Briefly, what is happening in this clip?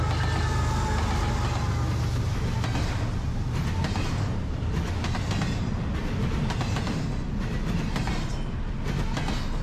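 Freight train approaching on diesel locomotives, the engines' low drone growing louder.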